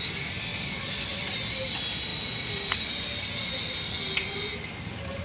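Toy remote-control helicopter's small electric motors and rotors whirring with a hissing sound as it comes down low, with three light clicks in the middle. The whirr drops away about four and a half seconds in.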